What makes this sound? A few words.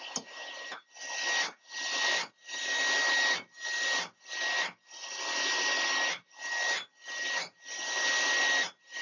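scraping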